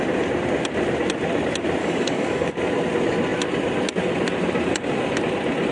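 Kitchen knife chopping cucumber on a wooden cutting board: a string of short, sharp taps roughly every half second, over a steady hum of street noise.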